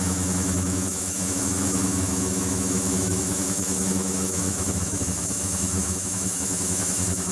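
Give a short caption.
Ultrasonic tank (72 kHz, 300 W) running with water in it: a steady hum with a high hiss.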